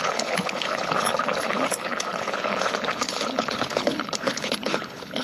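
Pot of zosui, rice and egg in leftover hot-pot broth, bubbling as it simmers, with scattered light clicks.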